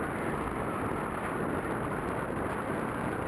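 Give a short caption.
Wind noise from the airflow of a paraglider in flight buffeting the camera's microphone: a loud, steady rushing without letup.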